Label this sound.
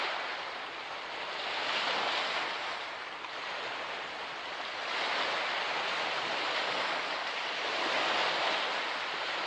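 waves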